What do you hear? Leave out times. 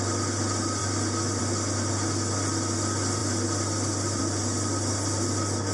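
Metal lathe running with a steady motor hum while turning a cast-iron model-engine flywheel.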